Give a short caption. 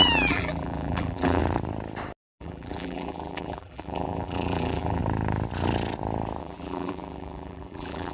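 Kitten meowing.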